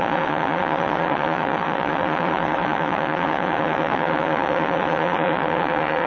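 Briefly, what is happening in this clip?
Steady mechanical hum and whine over a hiss, with one tone sliding slowly down in pitch.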